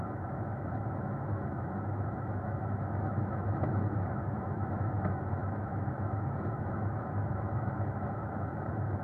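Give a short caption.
Vehicle moving along a road, a steady low running drone of engine and road noise.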